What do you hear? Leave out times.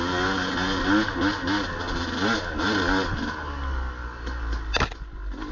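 Dirt bike engine revving up and down with the throttle over rough trail.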